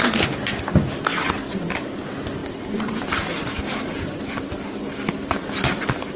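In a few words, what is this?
booster pack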